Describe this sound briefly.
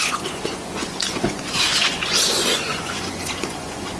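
Close-up eating sounds of two people biting and chewing watermelon and fried chicken. They come as scattered short clicks and mouth noises.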